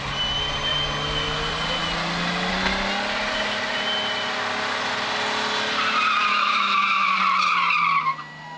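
A car doing a burnout: the engine revs hard while a spinning tyre squeals on the asphalt. The squeal is loudest in its last two seconds and cuts off suddenly about eight seconds in.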